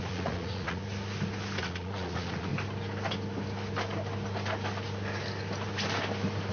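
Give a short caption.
Inside a 583-series train car: a steady low hum with scattered clicks and knocks over it.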